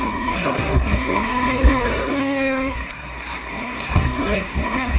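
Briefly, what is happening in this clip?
Motocross bike's engine revving up and down as the rider works the throttle through a turn.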